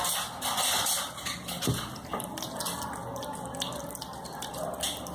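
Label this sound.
hands rubbing skin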